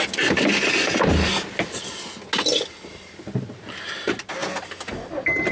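Person settling into a car's driver seat: rustling of clothing and leather, with several sharp clicks and knocks. Near the end a car's warning chime starts, a steady high beep about half a second long that repeats.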